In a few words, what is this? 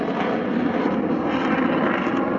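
jet aircraft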